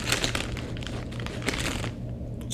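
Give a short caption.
A plastic potato-chip bag crinkling in several separate bursts as a hand rummages in it for chips.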